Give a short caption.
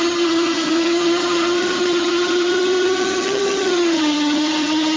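Esco Prepzilla pipe end prep machine running as its tool bit cuts a bevel into a steel pipe end, a steady whine.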